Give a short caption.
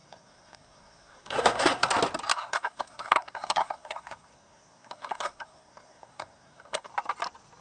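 Plastic toy trucks clacking and knocking against each other and the cardboard box as they are handled and lifted out, in sharp irregular clicks.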